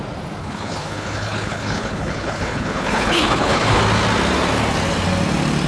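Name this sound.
engine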